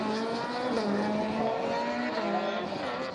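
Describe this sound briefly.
Rally car engine revving hard as it drives the stage, its note climbing in pitch in runs as it accelerates through the gears, with a brief tyre squeal.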